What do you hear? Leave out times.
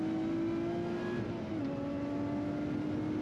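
Lotus Exige 430 Cup's supercharged 3.5-litre V6 driven hard on track, its note climbing steadily through the revs in long pulls and dropping sharply several times at gear changes and lifts, over a steady rushing noise.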